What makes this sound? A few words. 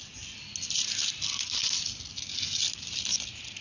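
footsteps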